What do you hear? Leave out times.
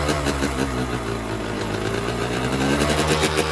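1974 Can-Am 125's two-stroke single-cylinder engine, breathing through a forest-friendly spark-arrestor muffler, revved up and down several times.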